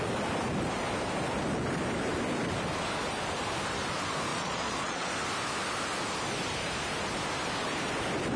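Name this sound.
wind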